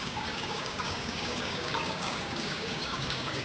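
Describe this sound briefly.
Steady trickling, splashing water, with small drips.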